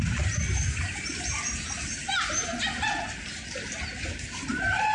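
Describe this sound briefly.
Small birds chirping in short repeated high notes, over lower whining animal calls.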